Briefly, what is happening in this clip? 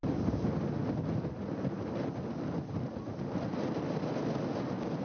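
Wind buffeting the microphone.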